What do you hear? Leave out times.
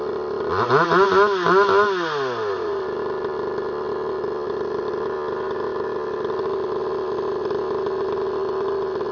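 Demon CS 58T 55 cc two-stroke chainsaw, still being run in, held clear of the wood.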